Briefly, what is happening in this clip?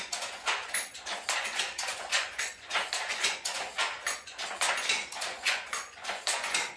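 Wooden handloom being worked to weave a saree: a quick, uneven clatter of wooden knocks and clacks as the batten is beaten and the loom's parts move.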